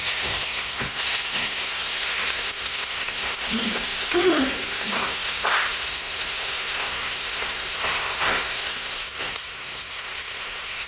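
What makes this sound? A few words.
frying pan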